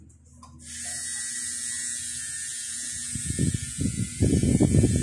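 Electric tattoo machine running with a steady high buzz that starts about half a second in as the needle works into the skin. A louder stretch of low rustling noise comes in the second half.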